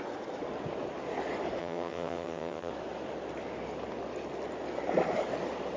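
Sea waves washing steadily against a rocky shore, with a slight swell about four and a half seconds in.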